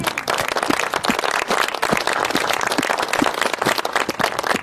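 Audience applauding, a steady spatter of hand claps.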